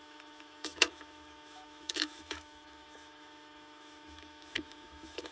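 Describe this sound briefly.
Irregular sharp clicks and snips of hand tools, wire cutters and strippers, cutting a short wire jumper and being put down on the workbench, over a faint steady electrical hum.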